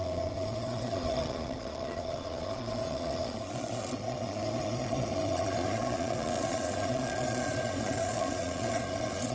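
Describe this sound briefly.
Bench grinder running with a polishing wheel: a steady motor hum, with the hiss of the old pickaxe's steel head rubbing on the spinning wheel swelling and easing as it is pressed on and moved about.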